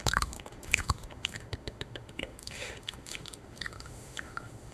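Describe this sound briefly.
Close-miked ASMR mouth sounds: a fast, irregular run of wet clicks, smacks and nibbling, eating sounds mimed right at the microphone.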